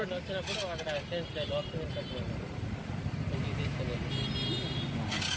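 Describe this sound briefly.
Motorcycle engine running steadily, a low even hum, with people's voices talking over it.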